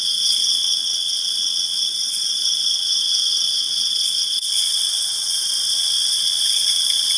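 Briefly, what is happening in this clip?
Chorus of night insects: several steady high-pitched trills sound at once, one of them pulsing rapidly.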